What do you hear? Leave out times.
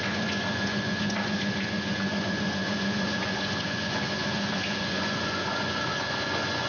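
Sciaky resistance seam welding machine working a stainless steel sink rim under its copper wheel electrode, with cooling water running over the weld: steady running water and a low machine hum, with a thin steady high tone and scattered faint ticks.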